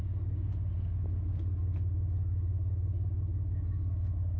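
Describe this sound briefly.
Boat engine running with a steady low drone, with a few light clicks and knocks from work on deck.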